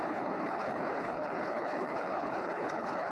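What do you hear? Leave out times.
Steady rushing and splashing of open water, the churn of a pack of swimmers.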